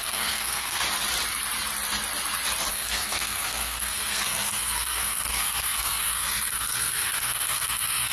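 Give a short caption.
HO-scale model train running on sectional track: a Rivarossi E.402B electric locomotive and its passenger cars make a steady, hissing rattle of wheels on rails.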